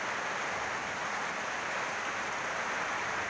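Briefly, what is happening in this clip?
Heavy rain pouring steadily onto vegetation and open ground in a windy storm, a dense even hiss, with a few gusts of wind.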